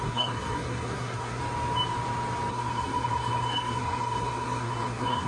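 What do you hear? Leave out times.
Elevator car climbing steadily, with a steady high whine over a low hum.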